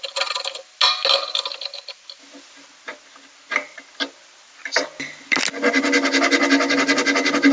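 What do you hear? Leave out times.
Antique hand finishing saw cutting through a wooden hammer handle.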